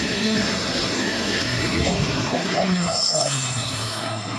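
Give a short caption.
Automated side-loader garbage truck's engine running, its revs rising and falling several times, with air-brake hisses and short, high squeals at intervals.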